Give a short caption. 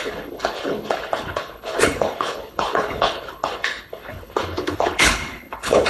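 A young goat's hooves tapping and clattering on a wooden floor and against a metal baby gate as it paws and rears up at the gate, giving irregular sharp knocks with a few louder ones.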